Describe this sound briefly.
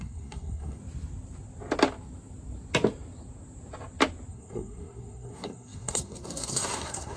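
Scattered small clicks and knocks of a screwdriver, screws and a plastic filter cover being handled while the cover is unscrewed and lifted off a scooter's transmission case.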